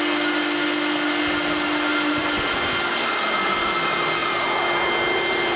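The high-speed spindle of a stone-working CNC router running as it cuts into a stone slab: a steady motor whine over a loud, even hiss. A lower hum in the mix drops out about two and a half seconds in.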